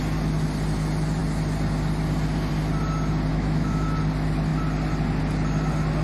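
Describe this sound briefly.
Hitachi ZW310 wheel loader's diesel engine running steadily.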